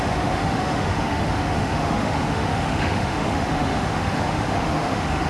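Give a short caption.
Slow-moving BNSF grain train of covered hopper cars rolling steadily along the track, heard from inside a parked car.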